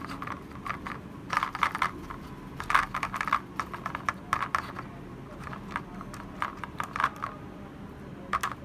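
A small brush dabbing butter into the cavities of a thin clear plastic chocolate mould, making light plastic clicks and taps in short irregular clusters, with quieter gaps between.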